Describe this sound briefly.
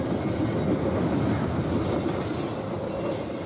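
Double-stack intermodal freight cars rolling past: a steady rumble and clatter of steel wheels over the rails, with brief high-pitched wheel squeals now and then.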